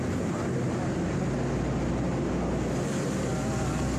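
Loud, steady rumble of vehicle engines echoing in a road tunnel, with a low hum underneath.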